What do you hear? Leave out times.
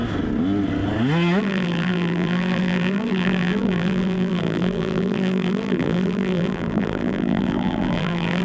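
KTM SX 125 two-stroke motocross engine running at high revs under throttle.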